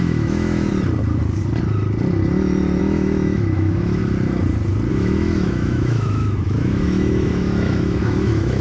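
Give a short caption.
Trail motorcycle engine running at low revs while being ridden slowly along a narrow dirt track, the revs rising and falling a little with the throttle. There are occasional knocks from the bike over the rough ground.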